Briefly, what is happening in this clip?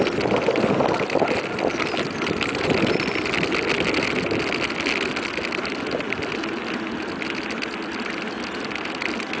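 Mountain bike coasting fast downhill on asphalt: a steady rush of tyres on the road and air past the microphone, with a fine rattle from the bike.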